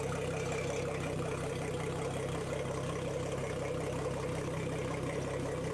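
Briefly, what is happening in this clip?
2010 Mercury Verado 250 outboard, a supercharged four-stroke inline-six, idling steadily with its cowling off.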